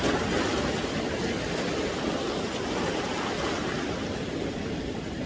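Sea surf washing and foaming over a shallow shore: a steady rush of breaking waves, a little louder in the first second.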